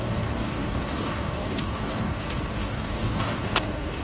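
Steady hiss of pans cooking on a lit gas range, with one sharp metallic clink near the end.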